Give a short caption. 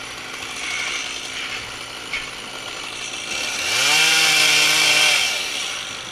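Top-handle chainsaw idling.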